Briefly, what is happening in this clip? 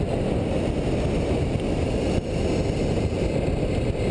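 Wind rushing over the microphone of a handlebar-mounted camera on an electric bicycle at racing speed: a steady, heavy low rumble.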